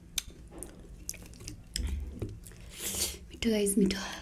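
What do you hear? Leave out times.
A person eating by hand and chewing food, heard as a long run of short mouth clicks and smacks.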